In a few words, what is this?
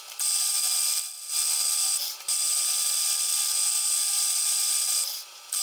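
metal lathe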